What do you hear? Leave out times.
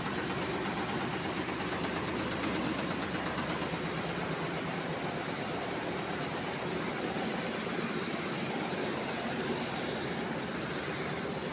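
Steady, loud running noise of cotton comber machines in a spinning mill.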